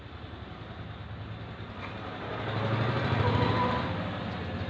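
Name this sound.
vehicle engine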